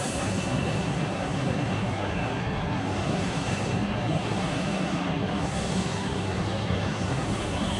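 Steady room hum and hiss with a faint steady high tone.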